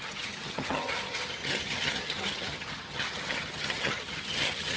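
Plastic Amazon poly mailer bag crinkling and rustling as boxed items are pulled out of it by hand, with a sharp knock about a second in.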